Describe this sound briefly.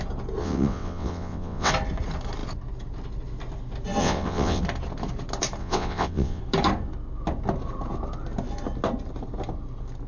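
Hands fitting the wires and spade connectors of a new freezer defrost termination switch: scattered clicks and rustling of wires, over a steady low hum.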